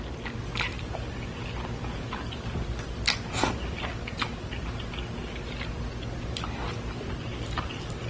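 A person eating spaghetti: soft wet slurping of noodles and chewing, with scattered small mouth clicks. The loudest is a pair of clicks about three seconds in. A faint steady low hum runs underneath.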